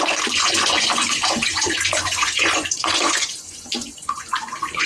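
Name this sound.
running water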